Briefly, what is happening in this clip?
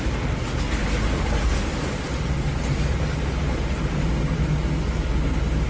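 A 4x4's engine running at low speed while driving through deep water, heard from inside the vehicle. Water sloshes around it.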